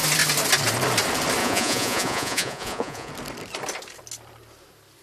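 Four-cylinder Honda Civic 1.5 rally car slowing down on a loose gravel road: tyres crunching over gravel, with small stones clicking against the car, while the engine note drops. The sound fades over the last couple of seconds to a low engine drone as the car rolls to a crawl.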